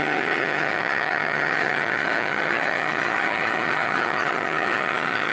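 Model trains running on a layout's track, a steady rolling clatter, mixed with the talk of a crowd of visitors.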